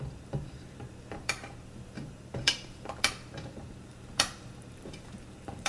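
A spoon or spatula tapping and knocking against the pan while balushahi are turned over in hot sugar syrup: about six sharp clicks, a second or so apart, over a faint steady hum.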